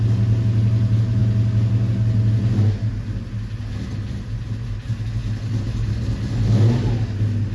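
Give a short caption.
496 cubic-inch stroker big-block Chevy V8 running at idle, its speed rising and falling a few times with blips of the throttle.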